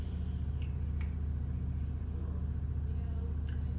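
A steady low rumble runs throughout, with a couple of faint short clicks about a second in.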